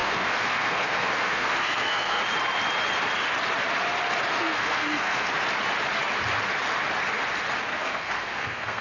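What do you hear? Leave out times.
Large audience applauding with scattered cheers and whoops.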